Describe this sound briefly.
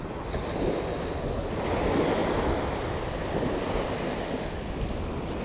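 Surf washing onto a sandy beach, with wind buffeting the microphone.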